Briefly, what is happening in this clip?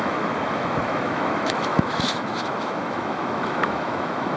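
Whitewater rapids rushing steadily.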